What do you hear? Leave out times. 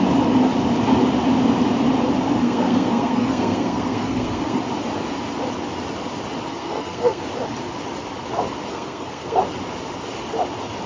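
A freight train's tank wagons rolling over the rails and a bridge.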